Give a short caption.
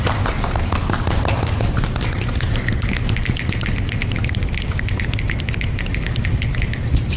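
A group making a 'rainstorm' with their hands on its way back down.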